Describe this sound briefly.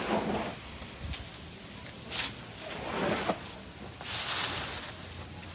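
Movement sounds of a boulderer and his spotter on a traverse.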